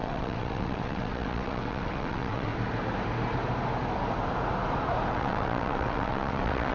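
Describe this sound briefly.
Street traffic noise with a steady low engine hum.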